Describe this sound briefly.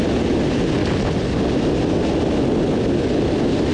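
Honda Rebel 300 single-cylinder motorcycle cruising at road speed: steady wind rushing over the microphone, with engine and road noise beneath it.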